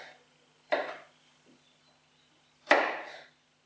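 Kitchen knife chopping through food onto a wooden cutting board: two sharp knocks, about two seconds apart, each dying away quickly.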